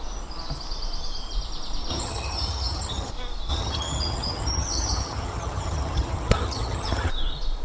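Several woodland songbirds singing: short high chirps and rapid trills, most in the first half, over a steady low background of outdoor noise. A single sharp click near the end.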